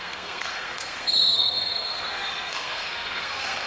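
Referee's whistle blown once about a second in, a single steady high tone held for over a second, signalling the volleyball serve, over the steady noise of a gym crowd.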